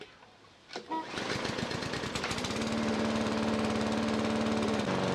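Gardenline 140cc lawn mower's four-stroke Briggs & Stratton petrol engine pull-started for the first time: it catches about a second in and settles into steady running, a little louder near the end.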